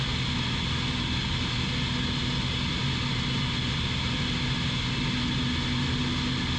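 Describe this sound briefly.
Steady drone of a CZAW SportCruiser light aircraft's Rotax 912 flat-four engine and propeller in level flight.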